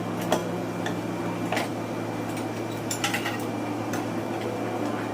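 Scattered small clicks and taps of compressor parts being handled and fitted, with a quick run of three clicks about three seconds in, over a steady low hum.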